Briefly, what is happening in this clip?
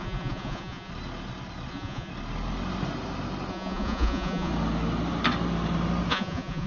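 JCB backhoe loader's diesel engine running under load while digging and loading soil, its revs rising and falling.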